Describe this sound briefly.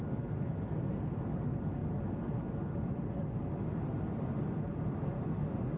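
Cabin noise of a Bombardier CS100 climbing out after takeoff: the steady rush of air and its Pratt & Whitney geared turbofans, with a faint wavering engine tone.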